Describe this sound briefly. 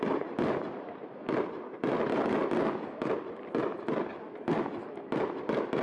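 Aerial fireworks bursting in a dense barrage.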